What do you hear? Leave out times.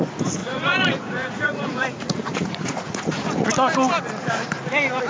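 Distant shouts and calls of youth footballers playing a training game on the pitch, with faint knocks and thuds scattered through.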